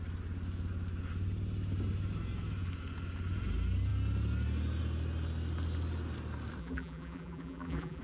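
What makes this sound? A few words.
car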